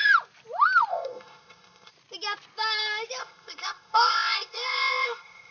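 A child's high voice: a short excited squeal, a sliding whoop rising and falling, then a run of held, sung notes.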